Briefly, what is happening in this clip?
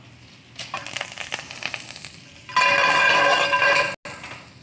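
Mycoprotein cubes frying in olive oil in a stainless steel sauté pan, stirred and moved around, with metal clinks and scraping against the pan.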